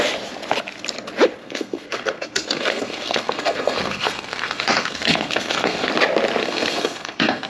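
Rustling and crinkling of a roll-top nylon Faraday dry bag being handled and unrolled by hand, with many irregular crackles and small clicks; it stops near the end.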